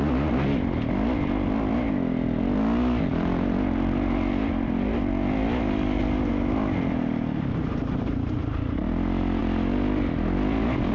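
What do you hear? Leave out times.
Dirt bike engine running hard and revving, its pitch rising and falling over and over as the throttle is worked. Loud throughout.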